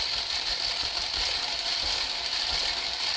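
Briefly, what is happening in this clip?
A Brother garter carriage running along a Brother 930 knitting machine's needle bed, working needle by needle to cast on: a steady mechanical run with rapid, even clicking.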